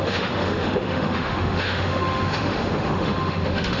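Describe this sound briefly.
A tracked hydraulic excavator with a grapple, its diesel engine running under load, demolishing a steel canopy: irregular clanks and crunches of steel beams and sheet metal.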